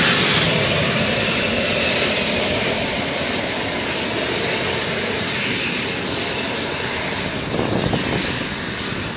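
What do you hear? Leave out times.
Twin TF34 turbofan engines of an A-10C Thunderbolt II jet running with a whine and rush as the aircraft rolls along the runway, slowly fading as it moves away.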